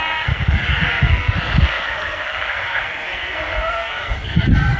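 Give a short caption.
A flock of sheep bleating without a break, many calls overlapping into a constant noisy chorus.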